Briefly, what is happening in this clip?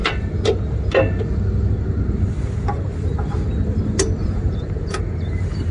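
Handling noises on a Kreidler RM moped that is not running: a few light clicks and taps as the fuel tap and kickstart pedal are worked.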